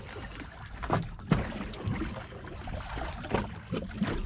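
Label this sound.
water lapping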